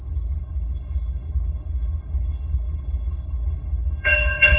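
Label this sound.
crossing bell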